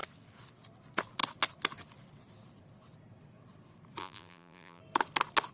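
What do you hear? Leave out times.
Handling noise of potting soil being added and pressed around a fern's roots in a plastic pot: scrapes and rustles.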